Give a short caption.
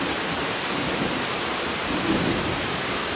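Steady rain falling during a thunderstorm.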